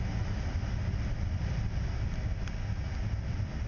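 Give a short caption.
Wind buffeting a motorcycle helmet camera's microphone while riding, a steady low rumble with a few faint clicks, slowly fading out.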